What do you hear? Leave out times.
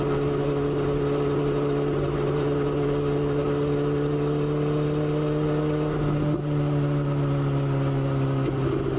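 BMW S1000XR's inline-four engine under way.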